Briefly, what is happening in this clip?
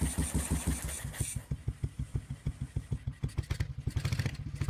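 BMW R25/3's single-cylinder four-stroke engine with a soft exhaust note.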